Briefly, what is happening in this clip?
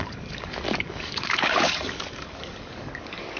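Water splashing and sloshing in irregular bursts.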